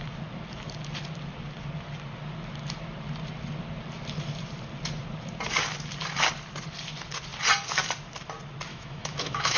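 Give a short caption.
A low steady hum, with scattered crunching knocks of footsteps on loose coal.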